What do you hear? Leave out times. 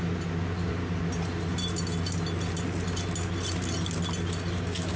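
Steady low machine hum.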